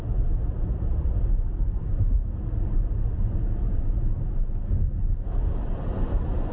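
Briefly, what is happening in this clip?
Road noise inside a moving car's cabin on a snowy, wet highway: a steady low rumble of tyres and engine hum.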